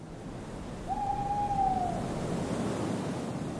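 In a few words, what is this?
owl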